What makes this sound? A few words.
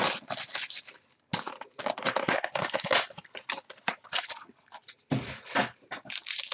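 plastic wrap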